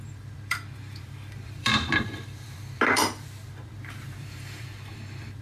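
A light tick, then two sharp clinks about a second apart, from a glass bowl and a spatula knocking together as cream is scraped out of the bowl into a pan of milk and semolina. A low steady hum runs underneath.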